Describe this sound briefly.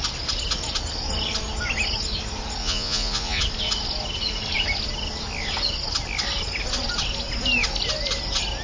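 Wild birds chirping and calling with many quick sweeping notes over a steady high insect trill.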